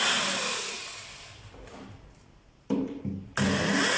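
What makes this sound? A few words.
electric drill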